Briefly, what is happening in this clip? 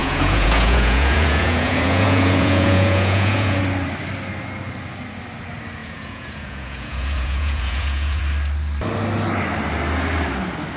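Side-loading garbage truck collecting wheelie bins: its diesel engine running and swelling as it pulls forward and works the hydraulic lifting arm.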